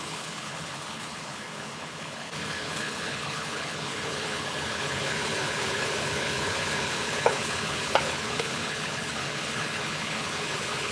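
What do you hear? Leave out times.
Stir-frying in a nonstick pan: steady sizzling as a wooden spatula turns the food.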